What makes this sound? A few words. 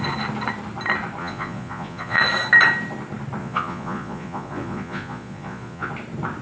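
knife chopping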